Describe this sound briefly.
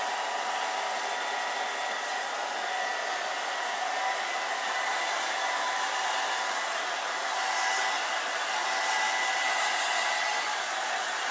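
Handheld hair dryer blowing steadily, a rushing of air with a steady motor whine.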